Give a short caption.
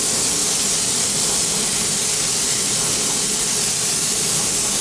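Compressed-air paint spray gun hissing steadily as paint is sprayed onto a car's door panels.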